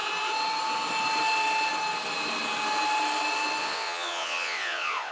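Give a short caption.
Handheld belt sander running steadily as it sands a wooden bench top.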